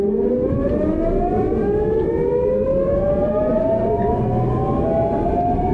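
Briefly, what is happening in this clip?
GEC Alsthom GTO-VVVF traction inverter of a Seoul Metro 8000-series train whining as the train accelerates. The whine holds one steady pitch.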